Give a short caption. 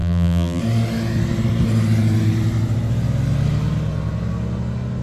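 Motorcycles riding past one after another in separate cut-together clips. Each engine's note climbs in pitch as the bike accelerates and swells loudest as it passes close, and each clip cuts off suddenly before the next.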